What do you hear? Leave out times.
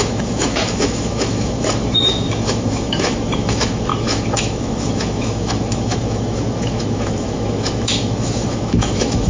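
A person eating with chopsticks: scattered sharp clicks of chopsticks against plates and bowls, and chewing, over a steady low hum.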